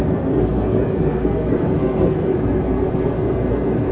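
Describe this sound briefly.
Running sound inside a JR West 207 series electric train.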